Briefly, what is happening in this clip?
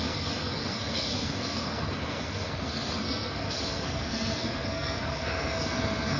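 Freight train of covered hopper cars rolling past at close range: a steady rumble of steel wheels on the rails.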